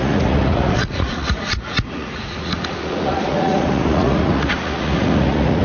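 Steady rush of an underground stream echoing in a limestone cave, with a quick run of four or five sharp clicks about half a second in and two more single clicks later.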